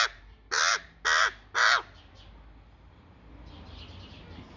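Young hand-raised crow cawing: four loud, harsh calls in quick succession over about two seconds, then quiet. It calls with its red-lined gape wide open toward bread held out by hand, begging for food.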